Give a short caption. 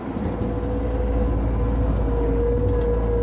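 Skid-steer loader's engine running under load while pushing snow, a steady whine over a low rumble.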